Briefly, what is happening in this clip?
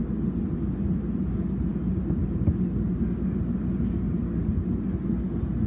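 Diesel train rumbling steadily: a continuous low drone with no clear change in level.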